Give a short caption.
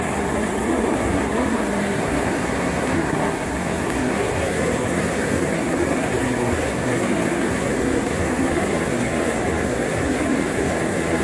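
Mitsubishi Shogun engine idling steadily with a steady hum, while a hydrogen carbon-cleaning machine feeds gas into its air intake through a coiled hose.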